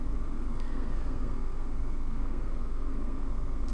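Steady low hum and rumble of background room noise, even in level throughout, with no other event.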